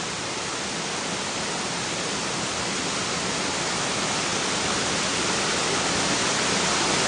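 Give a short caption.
Shallow stream rushing over rocks: a steady hiss of running water that grows gradually louder.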